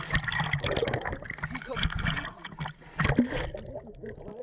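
Sea water splashing and sloshing against a camera held at the water's surface, turning to a duller underwater gurgle near the end as the camera goes under.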